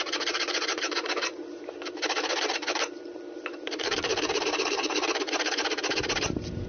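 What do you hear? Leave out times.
Four-in-hand shoemaker's rasp filing the wooden axe handle's top end, in runs of quick back-and-forth strokes broken by short pauses. It is taking wood off the high spots where the axe head binds, so the head can seat down the handle.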